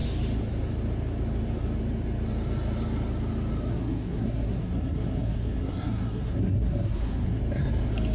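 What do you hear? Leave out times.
Car engine idling steadily, heard from inside the cabin as a low, even rumble, with a couple of light knocks.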